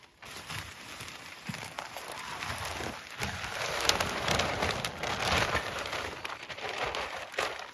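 Irregular rustling and crackling from hands working soil and plants while planting, louder in the middle.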